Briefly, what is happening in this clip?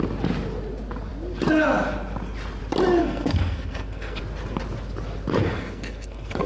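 Tennis rally on a clay court.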